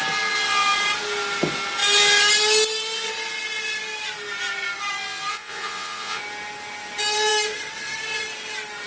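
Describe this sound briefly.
Power saw cutting lengthwise through a steel wall stud.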